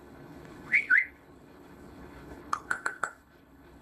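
Two short whistled chirps about a second in, then four quick sharp tongue clicks, a person's attention-getting sounds.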